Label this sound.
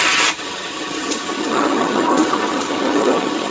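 white noise machine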